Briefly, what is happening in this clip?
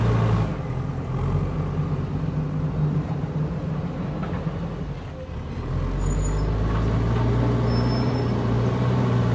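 JCB backhoe loader's diesel engine working under load as it pushes and levels dirt, the revs dropping and climbing back up several times.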